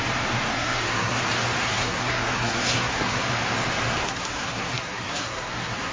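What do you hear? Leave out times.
Steady background hum with an even rushing noise, like traffic or machinery running, with a few faint light ticks scattered through it.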